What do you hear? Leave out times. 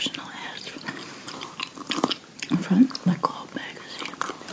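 Bubble gum being chewed close to the microphone.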